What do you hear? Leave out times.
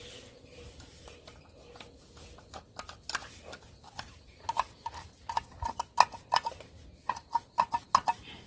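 Stray cats eating dry kibble from bowls: irregular crunching and small clinks of food and bowls, coming in runs of quick clicks.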